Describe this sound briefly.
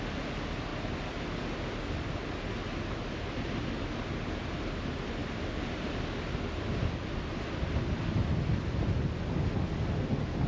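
A harbour ferry's wake rushing and churning behind the stern, mixed with wind buffeting the microphone, a steady noisy rush.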